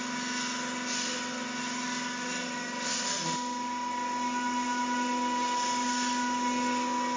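Electric motors of a cable-driven kinetic installation running with a steady whine of several held tones, shifting about three seconds in.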